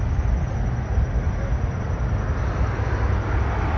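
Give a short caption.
Steady low rumble of traffic.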